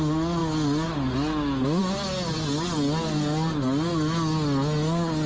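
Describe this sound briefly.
Dirt bike engine running under constant throttle changes as it is ridden.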